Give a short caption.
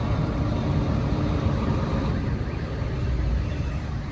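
Volvo semi-truck's diesel engine running at low speed, heard from inside the cab as a steady low rumble.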